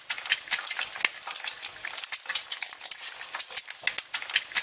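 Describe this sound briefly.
Dense, continuous crackling noise made of many tiny rapid clicks, like static or sizzling.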